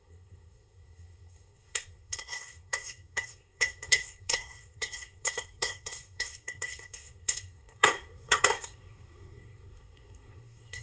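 Metal spoon clinking and scraping against ceramic bowls in a quick run of strokes, about two or three a second, as sauce is scraped out over chicken pieces. The clinking then thins to a few scattered taps.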